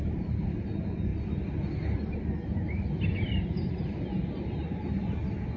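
Steady low outdoor rumble, with a few faint bird chirps about two to three seconds in.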